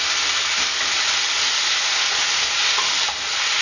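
Chopped ripe jackfruit cooking with coconut and jaggery in a frying pan, sizzling steadily as a spatula stirs it through.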